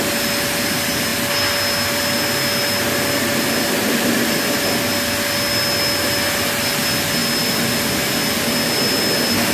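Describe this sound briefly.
Electric blow dryer running steadily on a husky's damp coat after a bath.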